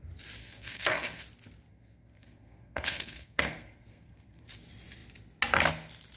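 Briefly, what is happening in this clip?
Chef's knife slicing through an onion and knocking on a plastic cutting board in a few sharp, irregular strikes, with the rustle and crackle of dry onion skin being peeled.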